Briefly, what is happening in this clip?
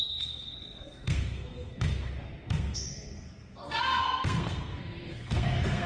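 Volleyball sounds in a reverberant gym.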